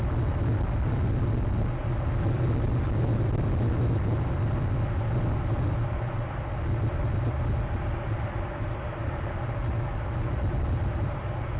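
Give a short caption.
Steady, loud low rumble of wind buffeting an outdoor webcam microphone, with no bird calls heard.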